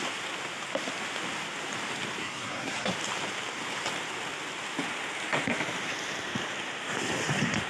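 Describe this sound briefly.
Steady hiss of water.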